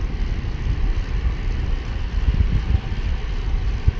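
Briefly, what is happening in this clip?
Wind buffeting the microphone of a camera moving along with road cyclists: a loud, steady low rumble.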